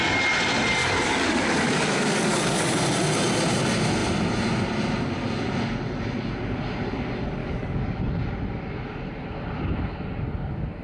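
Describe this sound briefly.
Twin CFM56-7B turbofans of a Boeing 737-800 at takeoff thrust as the jet lifts off and climbs away.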